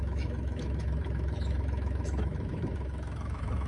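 Kubota L1-185 mini tractor's small three-cylinder diesel engine idling steadily, with a few faint clicks of handling over it.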